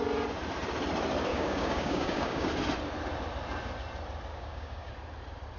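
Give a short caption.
VIA Rail passenger train's locomotive horn sounding for a grade crossing.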